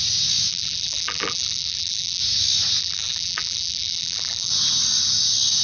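Steady chorus of insects singing in a high, even drone with a faint regular pulse. A few sharp clicks cut through it: two close together about one and a half seconds in, and one more a couple of seconds later.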